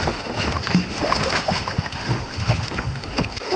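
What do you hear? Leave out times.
A kayak running down choppy river water.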